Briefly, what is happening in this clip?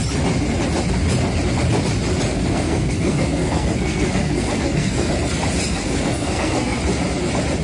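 CC 206 diesel-electric locomotive passing close by.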